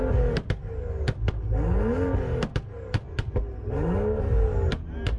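BMW 2 Series coupe's engine revved three times in quick blips, the note rising and falling each time, with sharp exhaust pops and cracks as the revs drop off.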